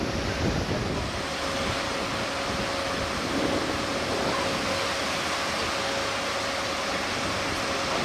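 Shannon-class lifeboat running at speed through breaking waves: a steady engine whine over loud wind and surf noise.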